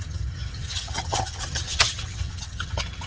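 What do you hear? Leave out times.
Baby chinchillas scrabbling in a metal pan of bathing dust: faint scratching and light tapping of small feet and claws on the pan's rim and in the dust.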